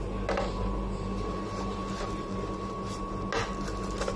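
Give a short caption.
Plastic wall charger being handled and set into its packaging tray.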